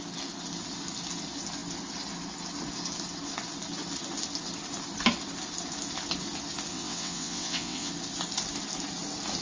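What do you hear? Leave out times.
Fish fillets sizzling in a frying pan.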